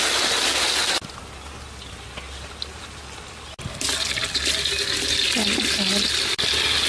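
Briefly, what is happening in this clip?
Battered cauliflower pieces deep-frying in hot oil in a large kadai, a steady sizzling hiss.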